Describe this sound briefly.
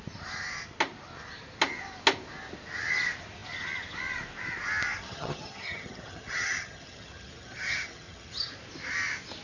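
Crows cawing over and over.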